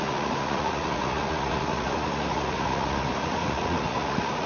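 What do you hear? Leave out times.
New Flyer XD60 articulated diesel bus idling while stopped: a steady engine rumble with a steady high whine.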